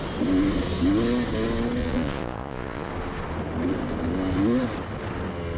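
Dirt bike engine revving as it is ridden, its pitch climbing in several pulls and dropping at each gear change, easing off a little under halfway through before one more short rev.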